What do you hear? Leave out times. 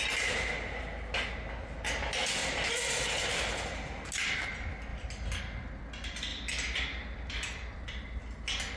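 Green steel-mesh gate being shut, bolted and padlocked: repeated metal clanks and rattles of the gate frame, sliding bolt and padlock, coming irregularly throughout.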